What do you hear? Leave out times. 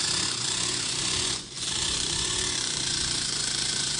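Miniature paper V-4 air engine running on balloon air: a fast, uneven chatter over a loud hiss of air leaking through its valves.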